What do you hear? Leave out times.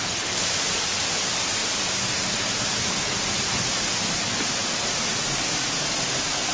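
Waterfall's falling water.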